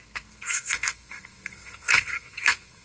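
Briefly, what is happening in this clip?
Irregular plastic clicks and knocks from a compact camera being handled and fitted onto a tripod's plastic quick-release head and latch.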